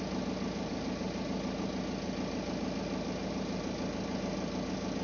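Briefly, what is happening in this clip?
Diesel generator set running steadily at constant speed: an even, unchanging engine drone.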